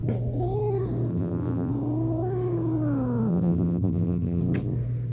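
A domestic cat giving one long, drawn-out yowl that starts about half a second in, wavers up and down in pitch and sinks low before stopping about four and a half seconds in: the grumbling complaint of a cat upset after a kitten scared him.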